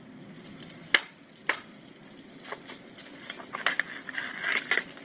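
Sharp knocks of street-hockey play, a hockey stick striking a ball on hard ground: two single hits a second or so apart, then a quicker run of clicks and taps in the second half.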